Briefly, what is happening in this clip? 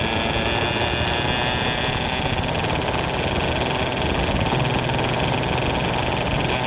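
A 125cc Leopard two-stroke kart engine at racing speed, heard onboard.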